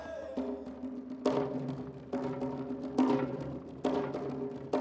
Under the GW Parkway on Teddy Rosevelt - Drums, Ocarina, Call/Resp Improv #1
Instruments: Boucarabou (Senegal), Darbuka (Moroccan), Ocarina (Ecuador). Recorded on DR-40